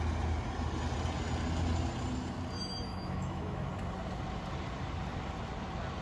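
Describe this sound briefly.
Diesel engine of a fire truck running loudly.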